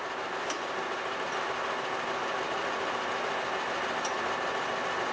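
Warner & Swasey 1A saddle-type turret lathe running with its saddle under rapid traverse: a steady, smooth mechanical hum with a few steady tones.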